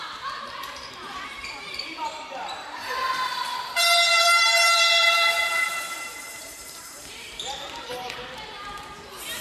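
A sports hall's electric horn sounds once, a steady buzzing tone of nearly two seconds that starts suddenly about halfway through, over the shouts of young players and the echo of the hall.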